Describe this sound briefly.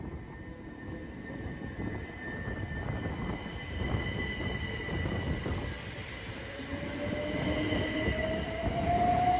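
c2c Class 357 electric multiple unit pulling away from the platform: a rumble of wheels on rail with a traction whine that climbs steadily in pitch as it gathers speed.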